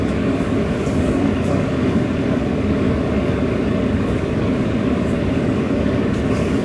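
Steady low rumble of room background noise, with a few faint small clicks.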